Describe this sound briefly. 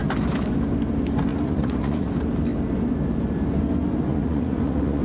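Ponsse Buffalo forest machine's diesel engine running steadily under work, with a faint whine that comes and goes and a few sharp knocks scattered through, about five of them.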